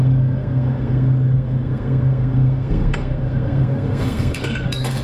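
Metal spatula knocking and clinking against a frying pan and plates while rosti potato cakes are lifted out and set down: one sharp knock about three seconds in, then a quick run of ringing clinks near the end. A steady low hum runs under it all.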